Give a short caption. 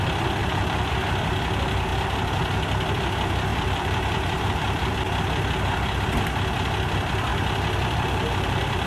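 Fire truck engine idling steadily with a low, even rumble.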